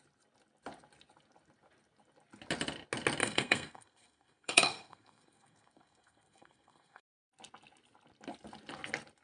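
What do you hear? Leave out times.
Wooden spoon stirring a chunky chicken, potato and carrot curry in a stainless steel saucepan, knocking and scraping against the pot with liquid sloshing, while instant curry roux blocks dissolve into the broth. The stirring comes in short bursts with quiet pauses.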